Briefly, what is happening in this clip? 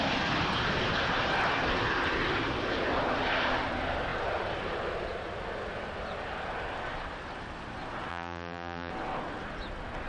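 Jet engines of an ANA Airbus A380-800, its four Rolls-Royce Trent 900s at takeoff thrust as it lifts off and climbs away.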